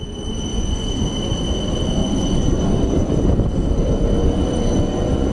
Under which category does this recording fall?
Sound effects > Vehicles